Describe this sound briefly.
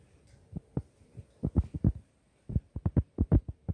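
Footsteps on timber floorboards: a run of irregular low thumps in clusters.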